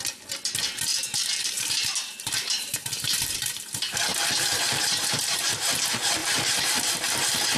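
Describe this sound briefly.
Lidded metal pot of stovetop popcorn being shaken back and forth over the burner, a loud rasping scrape of metal on the grate with the kernels and oil inside. It goes in long spells.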